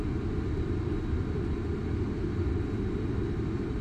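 Steady low rumble on the flight deck of a Boeing 747 rolling on the ground after landing.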